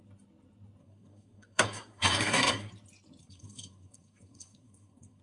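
Kitchen tap water rushing into a stainless steel sink and over hands for about a second, starting about one and a half seconds in, followed by quieter dripping and rinsing.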